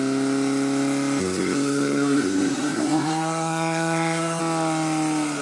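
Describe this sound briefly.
Portable fire pump engine running at high revs under load, pumping water to two hose lines: a steady drone that creeps slowly up in pitch.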